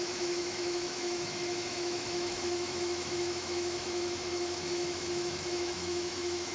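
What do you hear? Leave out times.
Air Shammee car-wash air dryer blowing through its hose.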